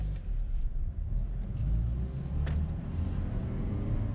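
2018 Mazda3's 2.0L Skyactiv four-cylinder engine and road rumble heard from inside the moving car; the engine note slowly rises as the car accelerates. A single sharp click a little past halfway.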